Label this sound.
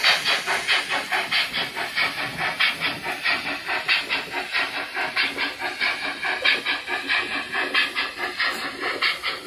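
steam locomotive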